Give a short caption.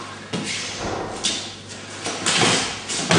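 Two people practising an aikido technique on a thin mat over a hard floor: shuffling bare feet and rustling uniforms with several knocks.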